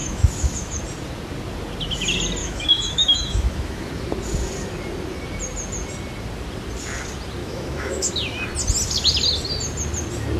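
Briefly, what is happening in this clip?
Outdoor birdsong.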